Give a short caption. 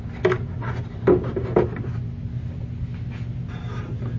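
Light handling of a plastic RC scale patrol boat.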